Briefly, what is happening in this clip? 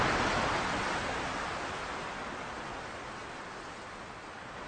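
Ocean surf: waves breaking and washing back.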